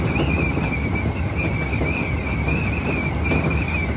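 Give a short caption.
Electric commuter train running at speed, heard from the front of the train: a steady low rumble of wheels on rail.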